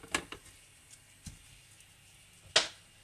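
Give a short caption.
Cooking utensils knocking and clinking against frying pans.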